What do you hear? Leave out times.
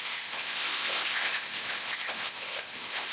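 A Lego ball machine running: many small plastic balls clatter and rattle continuously through plastic conveyors, cups, lifts and wheels, a dense crackle of countless tiny clicks.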